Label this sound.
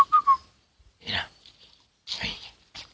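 puppy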